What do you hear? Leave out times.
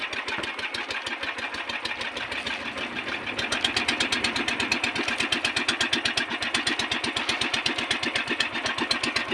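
Engine of a motorised outrigger boat (bangka) running steadily underway with a fast, even pulse.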